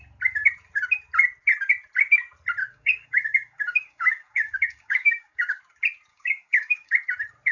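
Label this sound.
bulbul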